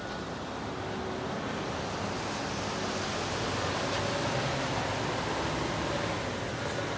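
Scania P 400 truck approaching slowly, its diesel engine running under a steady rushing noise that gets somewhat louder midway.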